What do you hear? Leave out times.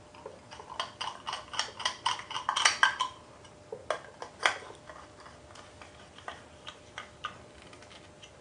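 Small metallic clicks and taps of fasteners and hand tools on a small engine block as a wire clamp is tightened down.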